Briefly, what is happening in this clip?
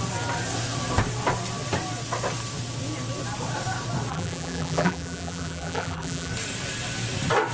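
Chicken and leek skewers sizzling on a hot steel teppan griddle. Several sharp clicks and knocks sound as the skewers are handled and a flat metal press is set down on the plate, over a steady low hum.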